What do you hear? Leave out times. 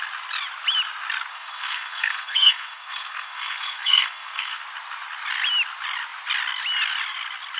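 African oystercatchers calling: many short, sharp piping calls, some louder than the rest, over the steady hiss of surf.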